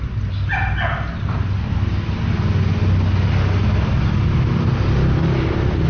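A steady low rumble, growing louder about two and a half seconds in, with a brief two-part animal call about half a second in.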